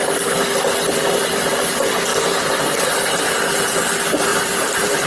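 UV printer's film laminating rollers running, a steady low machine hum with a faint steady tone, broken by scattered light clicks and crackles as the printed golden film feeds off the rollers.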